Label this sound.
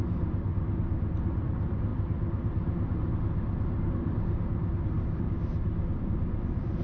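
car interior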